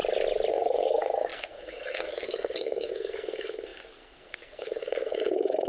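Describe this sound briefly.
Breeding chorus of common frogs (grass frogs) calling in a pond.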